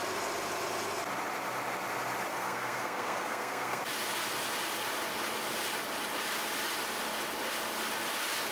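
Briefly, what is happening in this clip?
Boat underway.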